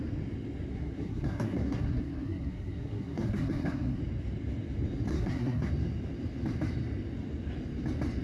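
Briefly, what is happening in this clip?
Double-stacked container wagons of a freight train rolling past at close range.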